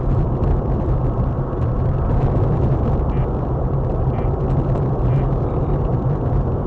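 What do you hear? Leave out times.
Steady road and engine rumble of a car driving at highway speed, heard from inside the cabin.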